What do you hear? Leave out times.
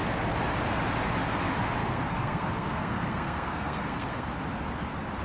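Steady road traffic noise from passing vehicles, with no distinct single event.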